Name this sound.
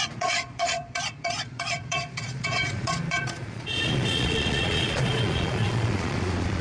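spoon on pan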